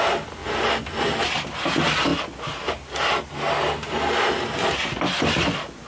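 Metal hand plane shaving a clamped hardwood blank: a series of short planing strokes, roughly one a second, each a brief scraping hiss of the iron cutting a shaving.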